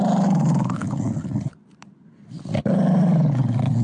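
Small dog, a Chihuahua, growling in two long, rough, low growls with a short pause between them.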